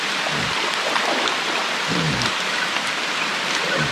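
Heavy rain falling steadily, with scattered sharper drop hits. Three short low sounds slide downward in pitch about half a second, two seconds and four seconds in.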